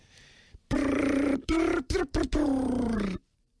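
A man vocally imitating the sound of computer data played from an audio cassette: a drawn-out, pitched vocal noise broken by a few short gaps, sliding down in pitch at the end.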